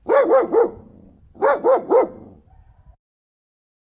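A young dog barking: two quick runs of three barks, the second run about a second after the first.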